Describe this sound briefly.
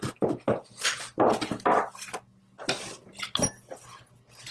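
Small metal parts of an antique belt lacer being handled with a screwdriver on a wooden bench: scattered clinks and knocks.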